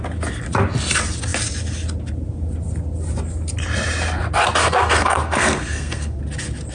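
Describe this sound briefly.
Small craft scissors snipping through a sheet of patterned scrapbook paper in a run of short cuts, with the paper rustling and sliding on the cutting mat.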